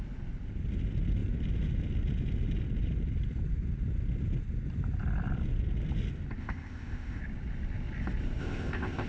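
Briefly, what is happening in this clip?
Airflow rushing over the microphone of a camera mounted on a flying hang glider.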